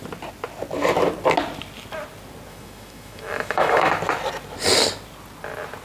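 Handling noise from hands working close to the phone: scattered rustles and clicks in a few short bursts, with a brief hiss about five seconds in.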